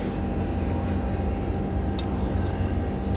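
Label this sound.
water pump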